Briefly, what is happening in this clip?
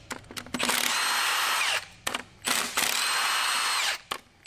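Cordless impact wrench hammering out the E-Torx bolts that hold an engine's oil pan.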